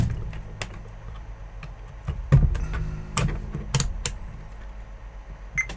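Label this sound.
workbench handling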